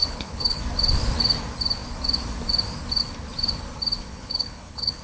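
A cricket chirping faintly and steadily, one short high chirp a little over twice a second, with soft stirring of food in a wok underneath.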